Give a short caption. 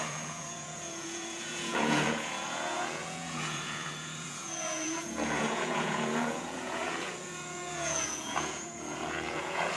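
Blade 550X electric RC helicopter flying aerobatics: a steady high motor whine over the rotor blades' whooshing beat.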